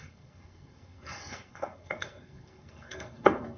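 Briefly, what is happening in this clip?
Wooden bucket staves knocking and clacking against each other and the wooden form as they are set upright in a ring: irregular, scattered knocks, a few sharper than the rest, with brief scraping between them.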